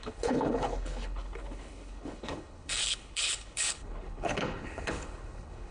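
Hands working in an engine bay around a supercharger, pulling off a rubber intake duct: scattered knocks and clicks of plastic and metal parts, with three short scraping rubs about three seconds in.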